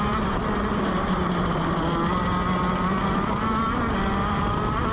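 A KZ shifter kart's 125cc two-stroke engine at high revs, heard from on board, its pitch holding fairly steady with slight rises and dips.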